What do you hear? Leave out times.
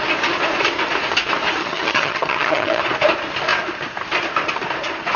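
Masala-coated sardines shallow-frying in hot oil: a steady, dense sizzle full of small crackles.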